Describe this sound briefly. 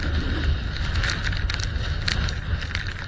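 Blizzard wind buffeting a skier-worn camera's microphone, over the steady hiss of skis running through deep powder snow.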